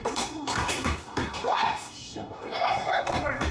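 A string of sharp knocks and thumps, the loudest right at the start, with a child's voice calling out wordlessly between them.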